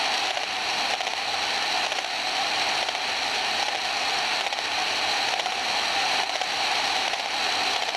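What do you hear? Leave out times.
Steady static-like hiss with a faint crackle, unchanging throughout.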